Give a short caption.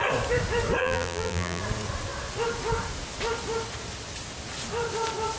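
Dog barking.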